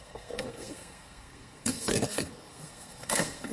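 Two bursts of sharp clattering and knocking from hard kitchen items being handled on a counter: a cluster of knocks about one and a half seconds in, then another about three seconds in.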